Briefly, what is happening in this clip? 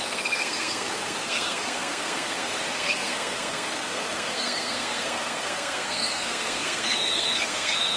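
Steady wash of ocean surf and wind on a beach.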